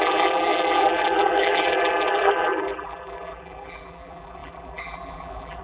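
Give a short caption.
Diesel freight locomotive sounding its multi-chime air horn for a grade crossing.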